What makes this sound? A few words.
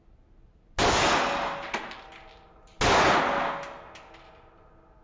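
pistol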